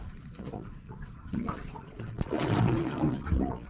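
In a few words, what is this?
water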